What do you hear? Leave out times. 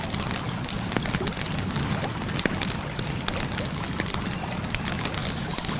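Campfire crackling with many small irregular pops over the steady sound of flowing river water.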